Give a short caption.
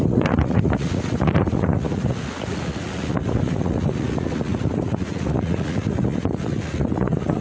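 Wind buffeting the camera's microphone.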